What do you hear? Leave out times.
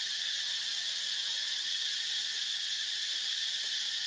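A steady, high-pitched insect chorus drones without a break.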